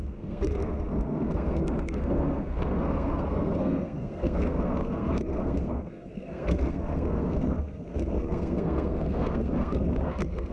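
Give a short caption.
Mountain bike ridden fast on a dirt trail, heard from a camera on its handlebars: wind rushing over the microphone and tyres rolling, with many sharp knocks and rattles from the bike over bumps and wooden boards.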